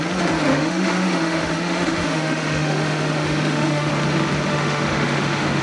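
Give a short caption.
Countertop blender motor running, blending a thick groundnut paste with peppers and onions.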